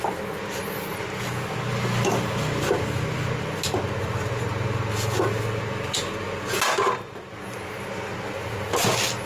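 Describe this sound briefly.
Clicks, knocks and clatter of a Hitachi 216 mm compound miter saw being handled and set down on the floor.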